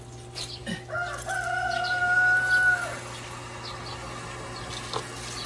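A rooster crowing once, a single long call of about two seconds starting about half a second in, held level and dropping off at the end.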